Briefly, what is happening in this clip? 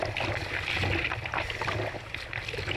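Water splashing and slapping close to a surfboard as the surfer paddles out through whitewash, with irregular low buffeting of water and wind on the board-mounted camera's microphone.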